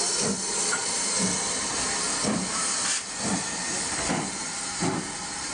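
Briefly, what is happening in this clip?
GWR 45xx small prairie tank engine 4566 sounding its steam whistle.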